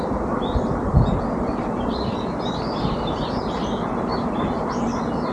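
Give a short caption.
Many birds chirping and twittering in a steady stream of short calls, over a constant rush of background noise, with a few dull thumps.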